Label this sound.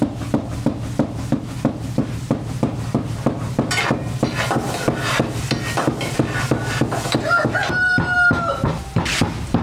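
cleaver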